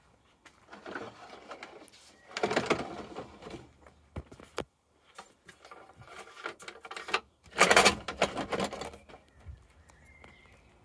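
Handling noise of a skim-board table on a cranked aluminium leg being swung round and tipped up for storage. Two stretches of rustling and knocking, the second the loudest, with a few sharp clicks between them.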